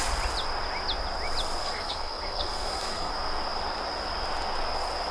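Crickets and other insects calling: a steady high-pitched trill with short chirps repeating about twice a second, over an outdoor hiss. A short sharp scrape or knock comes right at the start.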